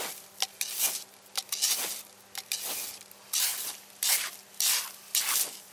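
A firefighting hose nozzle spraying water in short hissing bursts onto a smouldering log, about eight spurts with a few sharp clicks between them, the spray striking the hot embers and steaming.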